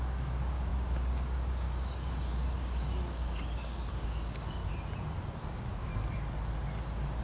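Birds chirping faintly and sparsely over a steady low rumble, with short high calls clustered in the middle of the stretch and again near the end.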